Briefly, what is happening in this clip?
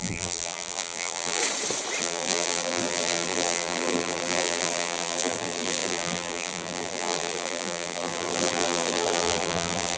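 Water sloshing and splashing as African elephants wade and bathe in a waterhole.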